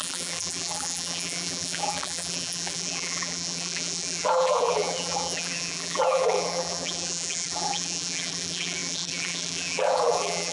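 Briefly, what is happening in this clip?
Steady high-pitched chorus of crickets and insects.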